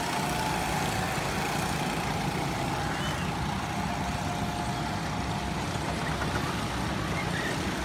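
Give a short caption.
Go-kart engines running as several karts lap the track: a steady engine drone, with faint engine notes coming and going as karts pass.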